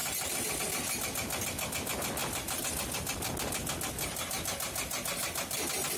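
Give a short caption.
A Komatsu JTHB210 hydraulic breaker on a Komatsu PC210-10M0 excavator hammers rock in rapid, steady blows over the excavator's diesel engine running under load.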